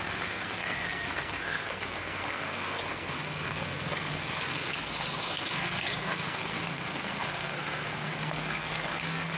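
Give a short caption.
Heavy rain pouring onto a wet paved road and trees: a steady even hiss scattered with small drop ticks, with a low steady hum underneath.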